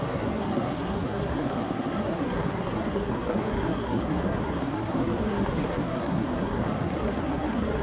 Málkov, Czech Republic - Nástup mine - Excavator machinery powering the bucket wheel
The sound of the impressive machinery that rotates and sweeps the wheel as it cuts it to coal seam.
23 August